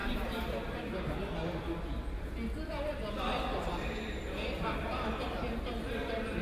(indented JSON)
{
  "title": "Qingdao E. Rd., Taipei City - Student movement",
  "date": "2014-04-01 16:02:00",
  "description": "Student movement scene, Different groups sit in the road, Their discussion on the topic and to share views on the protest",
  "latitude": "25.04",
  "longitude": "121.52",
  "altitude": "15",
  "timezone": "Asia/Taipei"
}